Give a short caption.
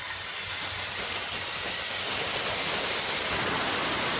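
CNC plasma cutting torch cutting thin steel sheet.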